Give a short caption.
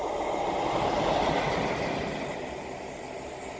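Class 47 diesel locomotive (47802) running light engine past, its Sulzer twelve-cylinder diesel engine and wheels on the rails.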